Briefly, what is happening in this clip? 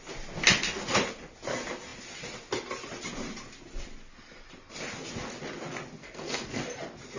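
A deflated inflatable stand-up paddle board's PVC skin and its nylon carry bag being folded, rubbed and stuffed together, with irregular rustling and scraping and a few sharp knocks.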